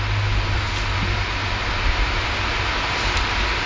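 Steady whirring hiss with a low hum, the sound of computer fans running while the GPU path-traces a Cycles render.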